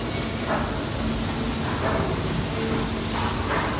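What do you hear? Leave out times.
Nylon cable-tie injection moulding machines running together: a steady mechanical hum over a constant hiss, with a few short hisses now and then.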